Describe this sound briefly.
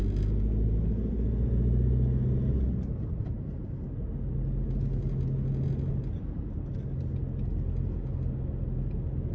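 Car driving on the road: steady engine and tyre rumble whose pitch shifts now and then.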